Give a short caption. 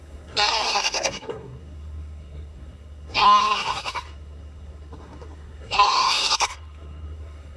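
Goats bleating loudly again and again.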